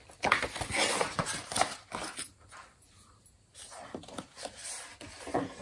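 Glossy pages of a hardback picture book being handled and turned: two spells of paper rustling with small clicks and flaps.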